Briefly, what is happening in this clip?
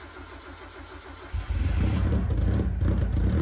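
Holden Gemini TE's 1.6-litre four-cylinder engine being cold-started.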